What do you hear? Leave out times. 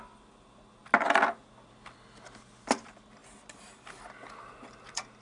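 A plastic weekly pill organizer and other small objects being handled on a tabletop.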